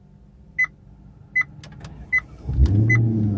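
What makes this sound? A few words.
car chime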